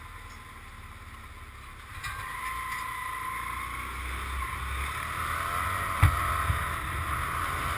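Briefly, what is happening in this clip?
Motorcycle ride heard from a bike-mounted camera.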